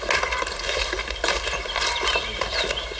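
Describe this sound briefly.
Many irregular clicks and knocks over a steady background, with a few louder knocks and scattered short high chirps.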